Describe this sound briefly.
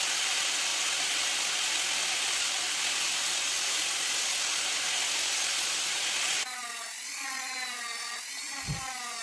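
Angle grinder with a sanding disc grinding an epoxy resin ring: a loud, even grinding noise.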